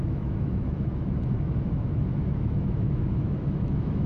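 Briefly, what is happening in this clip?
Steady road noise of a car cruising at motorway speed, heard from inside the cabin: low tyre and engine rumble.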